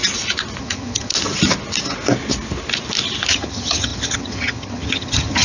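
A sheet of origami paper being folded and creased by hand: quiet, irregular crinkles and crackles as the edges are brought to the centre and pressed flat.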